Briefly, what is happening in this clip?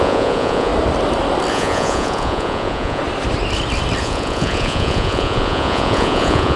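Ocean surf breaking and washing up the beach, with wind on the microphone.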